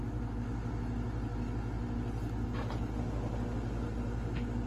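Steady low mechanical hum, even in level throughout, with a couple of faint light ticks.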